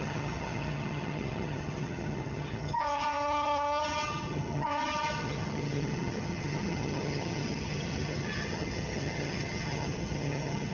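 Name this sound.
train horn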